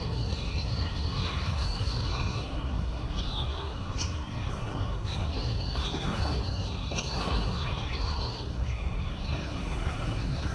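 Birds chirping and trilling in a busy early-morning chorus, with a few sharp rising calls near the middle, over a steady low rumble.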